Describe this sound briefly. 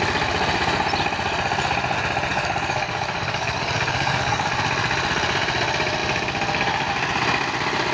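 A 16 hp single-cylinder diesel engine on a two-wheel power tiller runs steadily under load while the tiller's rotary blades work the soil.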